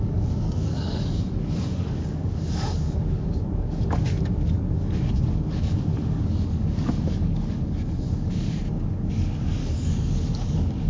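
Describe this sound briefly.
Car driving, heard from inside the cabin: a steady low rumble of engine and tyres on the road.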